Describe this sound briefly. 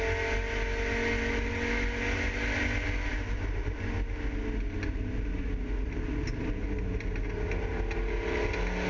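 Volvo 850 race car's inline five-cylinder engine, heard from inside the stripped cabin while lapping a circuit. The engine note climbs slowly under throttle and drops back at each gear change or lift, several times over.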